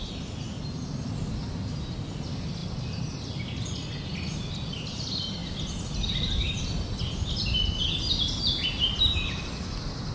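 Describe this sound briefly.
Wild birds singing and chirping over a steady low rumble of outdoor ambience.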